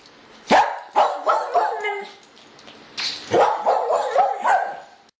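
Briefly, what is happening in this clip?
A dog barking and yipping in three bouts.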